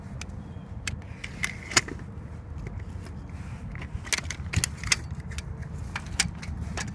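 Light, sharp clicks and rattles of a steel tape measure being pulled out and handled, coming irregularly with the loudest clusters about one and a half seconds in and around the middle.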